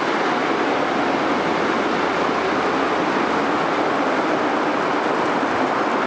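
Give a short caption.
Live-steam five-inch-gauge model locomotives with riders rolling along a steel track: a steady rolling noise of small wheels on rails, carrying in a large hall.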